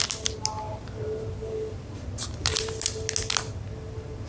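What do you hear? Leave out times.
Clear plastic sleeve around a packaged toothbrush and toothpaste crinkling as it is handled and turned over, in several short spells of crackling.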